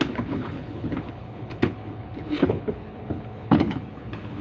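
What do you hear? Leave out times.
Discarded household items being rummaged through and shifted by hand: irregular knocks, clatters and rustling of plastic bags and wood, over a steady low hum.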